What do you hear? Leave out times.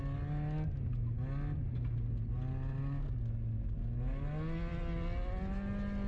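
1999 Mazda Miata's 1.8-litre four-cylinder engine heard from inside the cabin while being driven hard, revving up and falling back again and again through the run.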